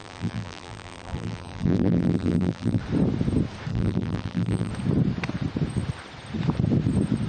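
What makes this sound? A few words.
wind noise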